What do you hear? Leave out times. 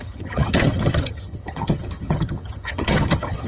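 Scattered knocks and clatters on a small fishing boat's deck.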